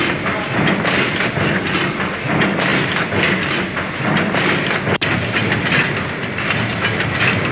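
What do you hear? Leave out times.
A horizontal cross-compound steam pumping engine running, with a steady, rhythmic mechanical clatter from its moving parts and a hiss of steam.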